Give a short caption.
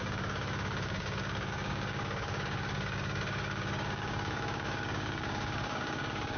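Kubota walking tractor's single-cylinder diesel engine running steadily under load as the tractor hauls a loaded rice trailer through a muddy paddy.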